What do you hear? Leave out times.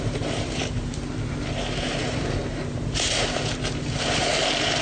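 Soapy sponges squeezed and kneaded in foamy water in a sink: soft squishing and crackling of lather, with a few brief, sharper wet squelches.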